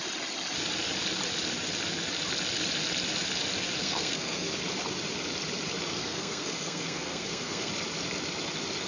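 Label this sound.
stream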